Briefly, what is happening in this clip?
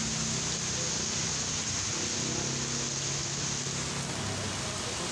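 Heavy rain pouring steadily, a dense even hiss of rain falling on pavement, with a low steady hum underneath.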